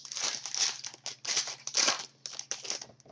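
Crinkling and tearing of a foil trading-card pack wrapper being opened by hand: a run of irregular crackles that fades out near the end.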